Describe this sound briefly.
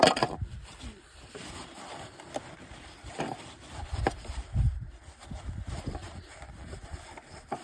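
A rag rubbing and scraping inside a car's oil filter housing as the housing is wiped out, with irregular knocks and bumps.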